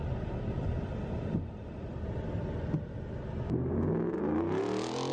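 Ford F-150 pickup driving past on a gravel road, its engine and tyres growing louder and the engine note rising then falling as it passes, loudest near the end.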